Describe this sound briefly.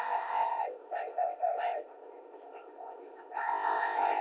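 Several men shouting long, high-pitched, wavering calls, overlapping and coming in repeated bursts: handlers calling their racing pigeons in to the hens held up at the finish of a sprint race.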